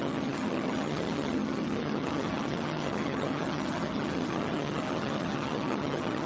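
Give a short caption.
Train passing on the rails.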